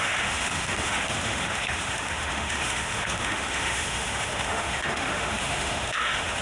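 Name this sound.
frying food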